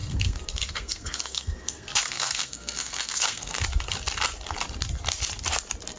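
Foil Pokémon card booster pack wrappers crinkling and crackling as they are handled and pulled open. The crinkling is densest and loudest about two and a half seconds in.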